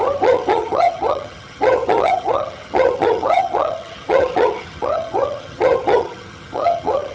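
Barking owls calling: a rapid run of short, dog-like barks, mostly in quick pairs, from two birds at slightly different pitches that overlap, with brief pauses about one and a half seconds in and near the end.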